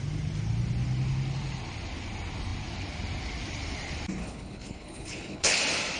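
A Bentley Continental GT's engine drones low as the car pulls away on a wet road, over general traffic noise. Near the end a sudden loud hiss breaks in and dies away over about a second.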